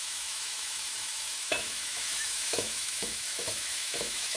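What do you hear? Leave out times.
Sliced mushrooms frying in a pan, stirred and scraped with a wooden spatula.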